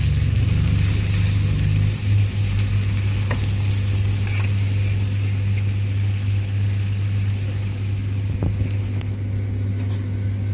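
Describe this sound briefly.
Oiled stuffed radish paratha sizzling on a hot iron tawa.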